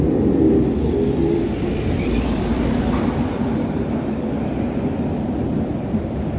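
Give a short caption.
A tram passing close by, a heavy rumble of wheels and running gear on the rails that slowly fades as it moves away.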